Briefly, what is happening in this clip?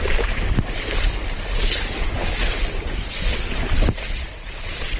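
Floodwater churning and splashing around motorbike wheels pushing through deep water, with wind buffeting the microphone.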